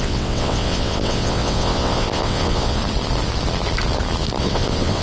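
Candle crackling: irregular sharp little pops and ticks over a steady low background hiss.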